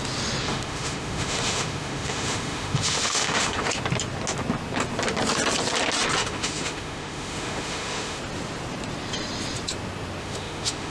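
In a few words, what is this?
fabric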